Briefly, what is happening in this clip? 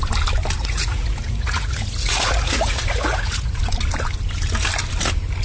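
Hands sloshing and splashing in shallow muddy water while groping for fish, a run of irregular small splashes and trickles.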